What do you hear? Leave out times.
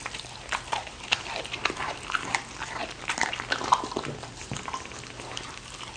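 A dog chewing and biting on a chunk of roast beef, heard up close: an irregular run of crunchy bites and wet chewing.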